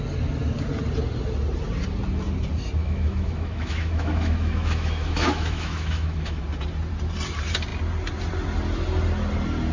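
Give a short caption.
Steady low rumble of a vehicle engine, with scattered clicks and knocks from plastic container lids and a metal ladle against plastic cups.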